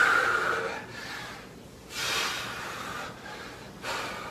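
A man breathing hard from exertion during squats: a breath just after the start, another from about two seconds in, and a short one near the end.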